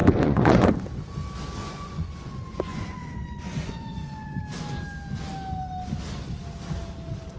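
Hurricane wind rushing loudly for about the first second, then cutting off suddenly. After that a fire truck's siren winds down, one long tone sliding slowly lower in pitch over a low rumble.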